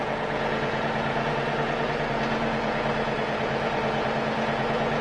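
Compact tractor's engine running at a steady speed, an even hum that holds one pitch.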